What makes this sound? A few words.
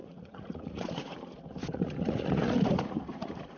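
live well water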